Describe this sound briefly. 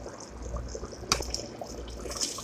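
Metal spoon stirring rice into broth in a stainless steel pot: wet sloshing.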